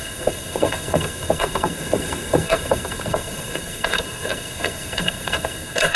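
Phillips screwdriver turning the screws that hold a KitchenAid stand mixer's top cover in place: faint, irregular small clicks and ticks of the driver on the screws, with two louder clicks close together near the end.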